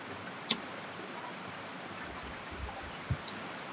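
A few faint computer keyboard keystroke clicks over near-silent room tone: one click under a second in, then a quick pair near the end.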